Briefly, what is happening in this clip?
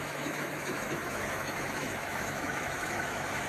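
Diesel engines of farm tractors and a JCB 3DX backhoe loader running steadily.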